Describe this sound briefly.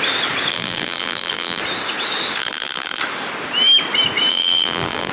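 Osprey fledgling begging.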